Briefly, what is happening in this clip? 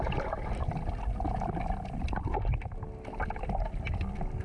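Underwater sound: a low churning rumble of moving water with many scattered sharp clicks.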